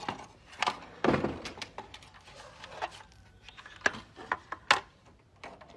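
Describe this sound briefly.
A car door side mirror and its plastic and metal fittings being pried and pulled off the door shell by hand.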